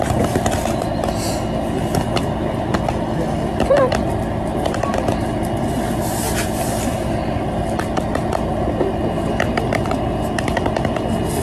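Sharp knocks and clicks right on the microphone, irregular and in small clusters of two or three, from a baby goat climbing about and bumping the phone.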